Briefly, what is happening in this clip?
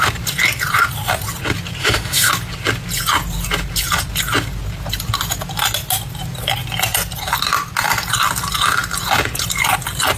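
Thin ice cubes being bitten and chewed, a quick, uneven run of sharp cracks and crunches.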